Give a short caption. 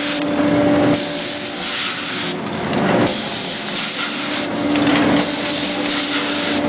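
Müller Martini Starbinder 4245 perfect binder running: a steady motor hum under a broad hiss.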